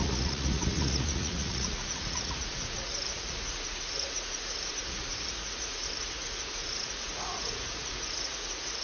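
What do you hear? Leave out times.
Bush sounds at a wildlife camera.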